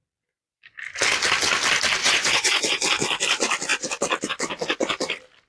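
Ice and carrot juice rattling hard inside a capped plastic shaker bottle as it is shaken fast, starting about half a second in and stopping about a second before the end, followed by a single knock.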